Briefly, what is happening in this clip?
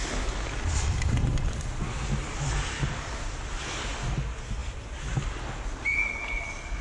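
Wind rushing over a helmet-mounted microphone while an ice hockey player skates, with rink noise underneath.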